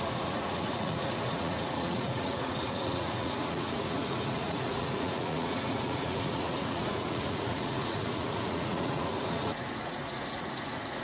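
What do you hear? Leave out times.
Steady, loud running noise of workshop machinery, like a motor running with no strikes or rhythm.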